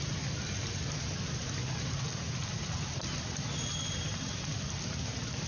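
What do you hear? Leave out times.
Steady rain falling, with a low rumble underneath and a few sharp drips or clicks.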